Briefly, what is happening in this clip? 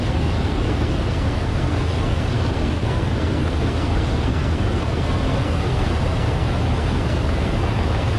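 Luscombe light aircraft in cruising flight: a steady, unchanging low engine drone mixed with the rush of wind over the wing-mounted camera.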